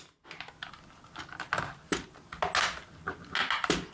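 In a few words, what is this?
power drill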